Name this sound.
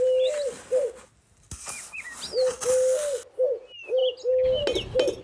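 birds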